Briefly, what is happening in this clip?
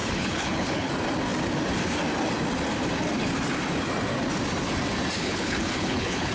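Freight train cars rolling past close by: a steady rumble and clatter of steel wheels on the rails.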